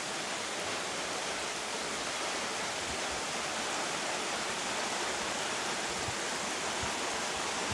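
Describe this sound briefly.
Steady rush of falling and flowing water from a waterfall and the rocky creek at its base: an even, unbroken hiss.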